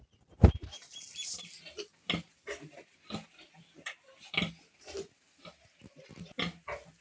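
A nursing sow grunting in a steady rhythm of short low grunts, about two a second, while her piglets suck; this grunting accompanies milk let-down. A single sharp knock about half a second in.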